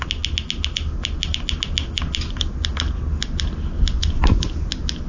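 Rapid runs of small plastic clicks from the buttons of a UKC1 e-bike display's handlebar control pad, pressed over and over to step the pedal-assist level up and down. A single low thump comes about three-quarters of the way through, over a steady low hum.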